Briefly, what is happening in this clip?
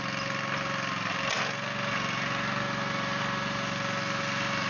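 Toro Dingo compact utility loader running steadily while trenching.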